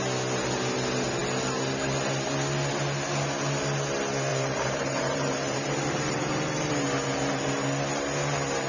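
Small engine of a handheld vibrating ballast tamper running steadily at speed while its tines pack ballast under a railway sleeper, the pitch wavering slightly.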